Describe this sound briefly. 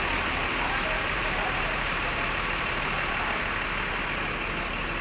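An intercity coach's diesel engine idling steadily close by, with faint voices in the background.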